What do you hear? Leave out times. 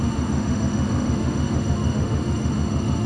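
Whirlpool front-loading washing machine ramping up into a spin.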